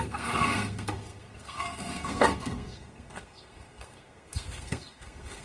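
Concrete hollow blocks scraping against one another as they are slid off a stacked truck load: two long gritty scrapes, the second ending in a knock, then a few light knocks of block on block.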